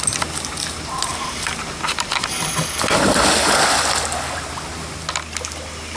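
A dog jumping off a wooden jetty into a lake, splashing into the water a little past halfway through. Scattered light knocks come before the splash.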